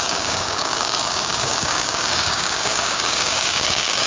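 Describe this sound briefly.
Chicken sizzling on a hot electric griddle, a steady frying hiss.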